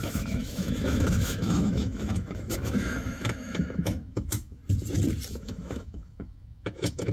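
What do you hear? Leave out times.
Rubber rear seat back mat being worked into place by hand: irregular rubbing, scraping and soft knocks as it is pushed and tucked.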